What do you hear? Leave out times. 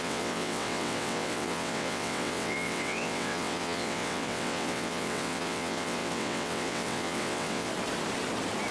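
A mountain river cascading over rocks in a steady, even rush of water.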